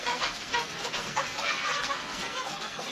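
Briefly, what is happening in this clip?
A flock of young Rainbow Rooster chickens clucking steadily, with many short sharp taps throughout.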